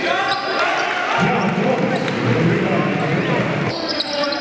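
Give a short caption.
Live basketball game sound in an echoing gymnasium: a basketball bouncing on the hardwood court amid shouting voices of players and spectators.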